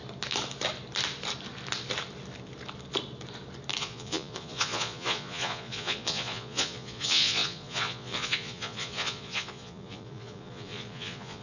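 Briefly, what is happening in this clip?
Thick glossy slime being pressed, folded and poked by hand, giving scattered small sticky clicks and crackles.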